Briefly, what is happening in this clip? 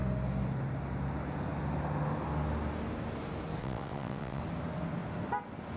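Steady city road traffic, cars passing on a multi-lane avenue with a continuous rumble of engines and tyres.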